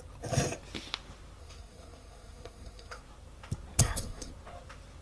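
Vintage motorcycle clutch cog turning briefly on its ball race on the clutch plate, a short light rattle near the start, then a few sharp metallic clicks about four seconds in as the steel parts are handled.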